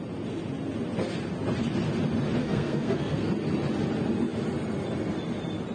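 SNCFT 040 DM diesel locomotive passing close by, followed by its passenger coaches rolling past on the rails. The noise swells as the locomotive draws level and stays loud as the coaches go by.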